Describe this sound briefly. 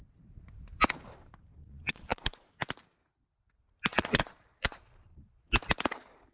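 Revolver shots fired in loose clusters of two or three.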